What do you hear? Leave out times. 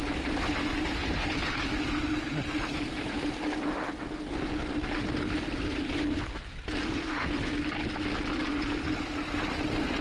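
Giant Reign mountain bike descending a dirt and stone trail, heard from a camera mounted on the rider or bike: tyre and wind noise with the bike rattling, under a steady buzz.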